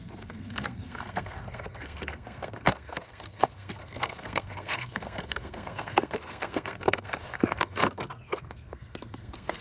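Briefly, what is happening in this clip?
Crackling and rustling of a cardboard box and a clear plastic blister pack being handled and opened by hand, with irregular sharp clicks of stiff plastic.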